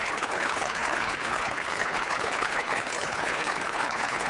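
Members of parliament applauding in a plenary chamber: many hands clapping in a dense, steady patter that starts abruptly and holds at an even level.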